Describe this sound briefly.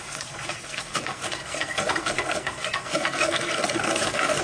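A stream of liquid pouring into a stainless steel mixing bowl.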